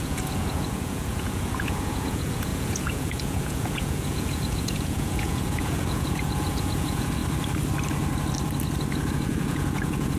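A low, steady engine rumble, slowly growing louder, with faint scattered clicks.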